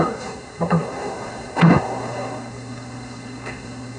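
A few soft knocks, then a sharp clunk about two seconds in, followed by the steady low hum of a DoAll vertical bandsaw's motor running.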